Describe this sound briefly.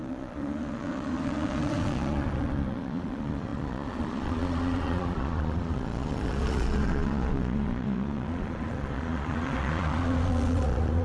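Heavy diesel lorries passing on a highway, one after another. Their engines hum under tyre and road noise, and each pass-by swells and fades.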